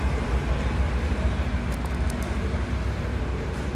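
Steady low background rumble of a large indoor hall, with a few faint clicks about two seconds in.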